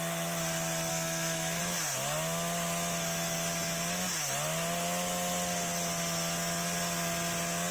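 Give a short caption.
Husqvarna 365 Special two-stroke chainsaw at full throttle, ripping lengthwise through a teak log.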